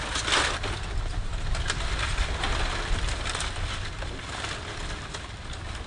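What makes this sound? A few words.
palm fronds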